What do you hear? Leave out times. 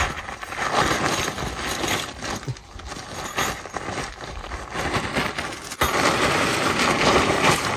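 Rustling and clattering of a camping tent being unpacked and pitched, with fabric rustling and poles and gear being handled.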